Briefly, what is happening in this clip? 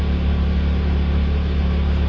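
Steady low hum over a constant hiss.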